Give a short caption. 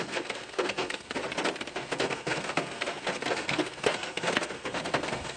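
Heavy rain pattering on a car's roof and glass, heard from inside the car: a dense, steady crackle of countless drops.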